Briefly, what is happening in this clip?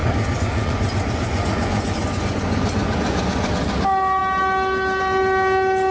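Diesel locomotive hauling tank wagons rolls past with a dense rumble of engine and wheels.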